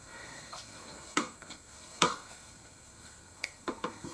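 A handful of light clicks and taps during spoon-feeding of a baby in a high chair: the two loudest about a second apart near the middle, then three quick ones close together near the end.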